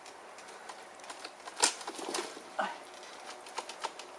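Scattered light knocks and clicks as a dirt bike is heaved about by hand on a muddy bank, with a sharper knock about one and a half seconds in and another near the end; the engine is not running.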